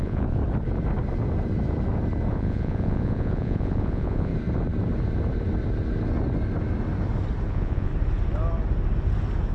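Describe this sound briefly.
Steady low engine rumble from boats on the river, with wind buffeting the microphone.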